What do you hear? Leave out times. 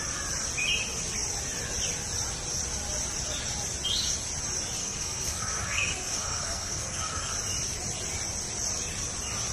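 Outdoor garden ambience: a steady high-pitched insect drone with scattered faint bird chirps and a low background rumble.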